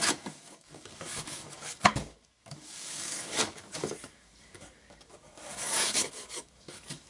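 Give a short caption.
Cardboard shipping box being handled and cut open with a kitchen knife: irregular rubbing, scraping and knocks of cardboard.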